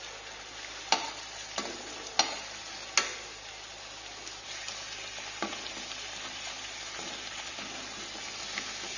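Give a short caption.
Potato slices frying in hot oil in a wok, a steady sizzle, with a metal spatula clicking and scraping against the wok now and then as the slices are turned.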